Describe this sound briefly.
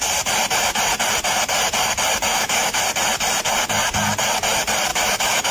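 Spirit box (ghost box) radio sweeping through stations: a steady hiss of static chopped into rapid, even pulses, with a few brief tones breaking through now and then.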